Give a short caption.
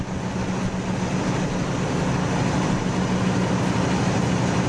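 Heavy city and highway traffic, a steady rush of passing vehicles. After a short dropout, a fire engine's diesel idles with a low, steady hum.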